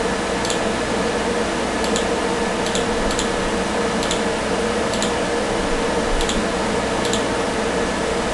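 Computer mouse button clicking: single short clicks about once a second as form fields are selected, over a steady hiss.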